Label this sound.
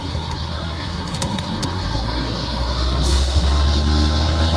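bus engine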